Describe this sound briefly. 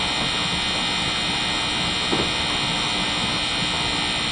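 Steady room tone of a quiet room.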